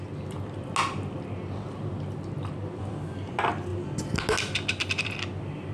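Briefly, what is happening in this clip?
Metal spoon clinking against a ceramic bowl while stirring raw squid pieces in beaten egg: three separate clinks.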